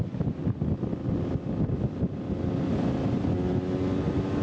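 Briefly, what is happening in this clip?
Vespa scooter ridden at speed, its engine half-buried under wind buffeting on the helmet-mounted microphone.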